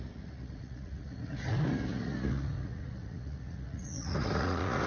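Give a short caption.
Rat rod's exposed engine idling and being revved.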